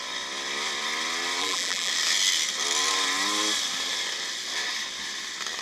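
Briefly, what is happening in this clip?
1955 Maico two-stroke single-cylinder motocross engine under race load, heard on board.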